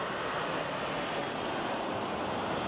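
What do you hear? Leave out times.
Airbus A380's four turbofan engines at climb power just after take-off.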